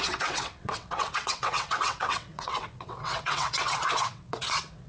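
Metal spoon stirring thickening slime in a plastic bowl, the glue and activator turning clumpy: quick repeated stirring strokes that stop about four and a half seconds in.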